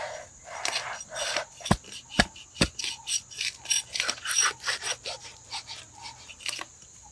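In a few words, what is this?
scraping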